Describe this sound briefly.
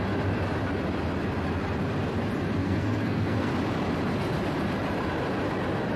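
A diesel-hauled freight train passes close by. The locomotives' engine drone comes first.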